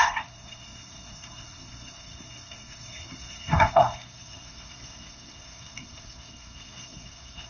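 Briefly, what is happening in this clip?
Whole spices and pieces of ginger being set down one handful at a time into a dry nonstick frying pan.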